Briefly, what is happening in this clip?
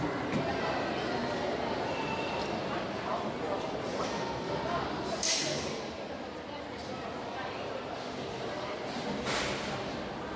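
Background chatter of voices.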